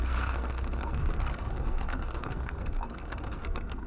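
Hail and rain drumming on a car's body and windshield, heard from inside the cabin as a dense patter of small ticks over a low engine and road rumble. Muddy water from a puddle splashes across the windshield in the first second.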